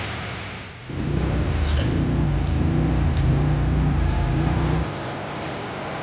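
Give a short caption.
Can-Am ATV engine running under throttle as the quad ploughs through mud and water.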